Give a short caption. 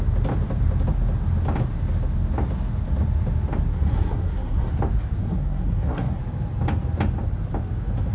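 Inside a Volvo B7RLE single-deck bus under way: a steady low drone of engine and road noise.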